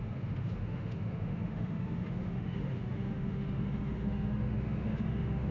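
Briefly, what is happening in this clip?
Steady road noise inside a moving car's cabin: a low rumble of tyres and engine while driving at a constant pace.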